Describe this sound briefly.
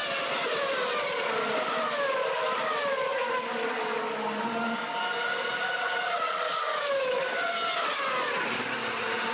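2013 Formula One cars' 2.4-litre V8 engines passing one after another at speed, each engine note dropping in pitch as the car goes by, with the passes overlapping into a continuous loud stream.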